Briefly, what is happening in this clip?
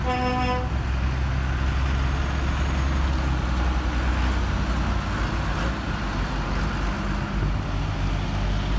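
Diesel engines of modern Massey Ferguson and John Deere farm tractors running as they drive past one after another.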